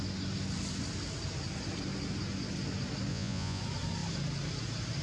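Steady outdoor background: a low droning hum under a constant high hiss, with no distinct events.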